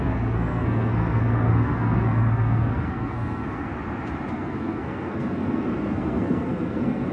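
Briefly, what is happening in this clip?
Street traffic.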